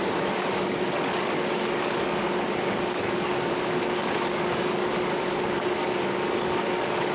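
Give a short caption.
Passenger ferry under way, heard inside its seating cabin: a steady drone of engines and ventilation, a constant hum with two fixed tones under an even rushing noise that never changes.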